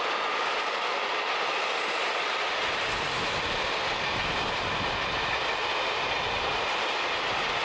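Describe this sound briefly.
Freight train of covered steel-coil wagons and flat wagons rolling past: a steady rush of wheels on rails.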